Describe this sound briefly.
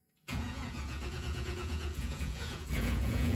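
Off-road race truck's engine started after sitting through the winter.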